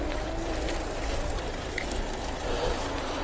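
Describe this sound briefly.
Electric bicycle climbing a steep hill under motor power: a steady low rumble of wind on the microphone over road noise, with a faint steady hum.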